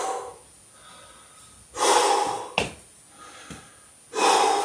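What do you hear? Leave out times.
A man breathing hard from the exertion of pistol squats.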